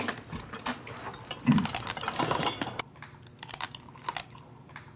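Table eating sounds: chopsticks and dishes clicking, with biting and sucking at pieces of soy-marinated raw crab. The clicks come thick and fast for about three seconds, then thin out to a few scattered ones.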